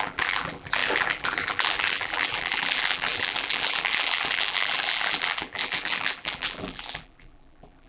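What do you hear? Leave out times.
Oxygen-bleach powder shaken from a plastic pouch onto leather boots soaking in a basin of water.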